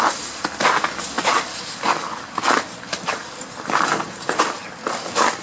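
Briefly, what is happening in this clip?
Footsteps crunching through snow at a steady walking pace, one short crunch with each step.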